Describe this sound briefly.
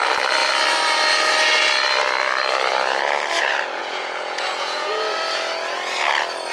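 Radio-controlled model helicopter flying aerobatics overhead. Its motor and rotor give a high, busy whine that rises and falls in pitch again and again as it swoops and turns.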